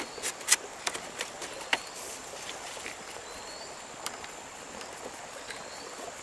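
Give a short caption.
Forest ambience.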